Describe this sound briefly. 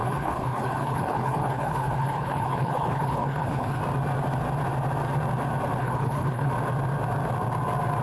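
Motorcycle engine running at a steady road speed, heard from behind the windscreen, with wind and road noise. Its pitch rises slowly a few times and settles back.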